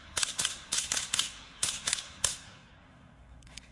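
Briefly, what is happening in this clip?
Electric gel-ball blaster pistol, a Glock G17 replica, firing in rapid strings of sharp snapping shots with short pauses between strings.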